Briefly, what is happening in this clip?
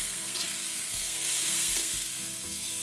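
Onion-tomato masala and spices sizzling in hot oil in an iron kadhai while a steel ladle stirs and scrapes it, frying the masala until it releases its oil.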